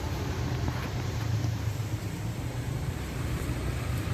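Steady low rumble of road traffic passing close by, with a few faint clicks over it.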